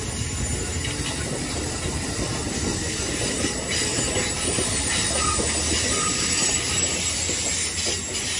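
Amtrak Northeast Regional passenger cars passing at speed: a steady rush of steel wheels on the rails.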